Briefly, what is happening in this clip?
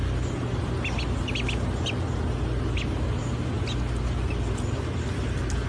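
Ducklings peeping: scattered short, high peeps over a steady low hum.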